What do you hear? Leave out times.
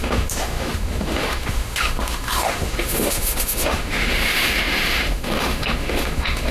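Close-up crunching and chewing of an air-fried pickle spear in a hot Cheetos coating: irregular crisp crunches as the crust breaks, with softer chewing between them.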